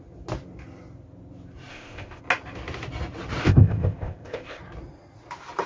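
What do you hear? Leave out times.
Scattered knocks and bumps from a painted corner shelf being handled and pushed into place in a corner.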